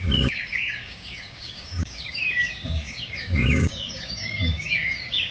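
Several wild birds chirping and calling in quick short notes, a busy morning chorus, with a few brief low thuds on the microphone.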